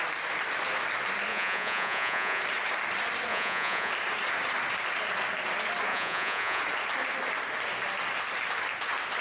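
Audience applauding steadily: many hands clapping in a dense, even patter.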